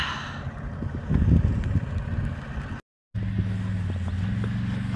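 Vehicle engine running steadily, with a short falling voice sound near the start. After a brief break, a steady engine hum whose pitch steps up slightly about four seconds in.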